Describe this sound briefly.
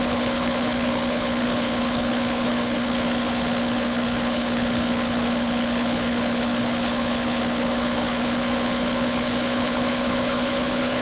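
Yamaha MT-125's single-cylinder four-stroke engine running at a steady cruise under wind rush.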